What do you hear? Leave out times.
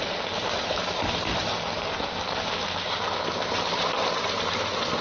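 Thick vegetable gravy sizzling and bubbling in a heavy iron pot as a spatula stirs it.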